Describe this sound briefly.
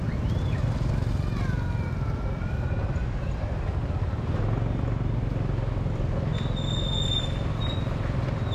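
Busy street ambience: a steady low rumble of traffic.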